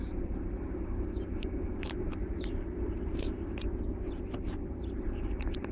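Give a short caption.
Steady low rumble of road traffic idling and moving near a closed level crossing, with scattered sharp ticks.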